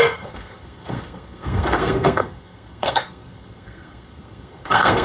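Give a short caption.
Kitchen drawers and cupboard doors being opened and shut while things inside are moved about.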